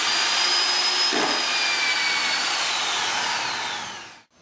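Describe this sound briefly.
AGP T14 450 W electric tapping machine running as it cuts threads into holes in a metal plate, its motor whine gliding up and down in pitch as the load changes. There are three separate runs.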